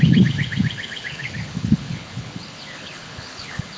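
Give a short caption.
Songbirds singing: short down-slurred whistled notes from several birds.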